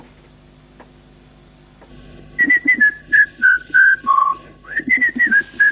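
A person whistling a short tune that starts about two and a half seconds in: two phrases of quick single notes, each phrase stepping down in pitch, the second leaping back up to begin.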